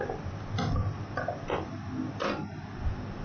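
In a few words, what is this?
keyboard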